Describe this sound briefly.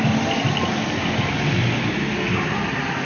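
Steady town street background: a low hum of traffic and general street noise, with no single sound standing out.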